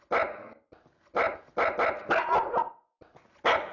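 Small Havanese–Shih Tzu cross dog barking: about six sharp barks at uneven intervals, a couple of them close together in the middle.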